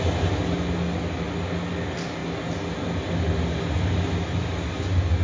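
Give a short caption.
A steady low rumbling drone with two low hums that swell and fade, under an even hiss. It is ambient sound from the installation's sound playback.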